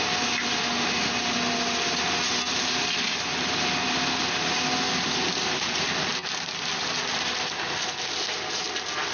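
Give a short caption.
Cat 299D compact track loader running hard with its mulching saw head grinding cedar trees and brush: a steady engine drone under the noise of wood being shredded.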